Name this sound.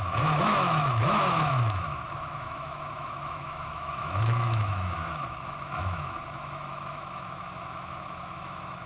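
motorcycle engine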